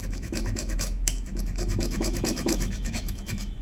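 Rapid scratching strokes, several a second, of a thin metal tool scraping at the shaft end of an Usha sewing-machine motor, picking out the thread fluff wound around the shaft.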